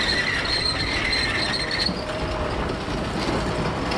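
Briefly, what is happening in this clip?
Wheeled excavator's diesel engine running under load as it shoves a wrecked car body.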